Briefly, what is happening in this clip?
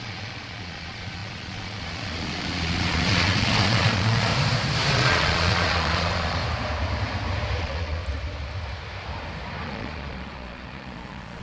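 Jet airliner taking off.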